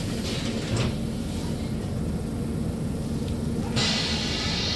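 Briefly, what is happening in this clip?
M23 tram standing at a stop with a steady electrical hum, two short hisses and a click.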